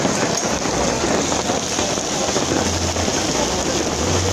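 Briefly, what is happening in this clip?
Heavy rain pouring down steadily onto a wet street, a dense even hiss of falling water.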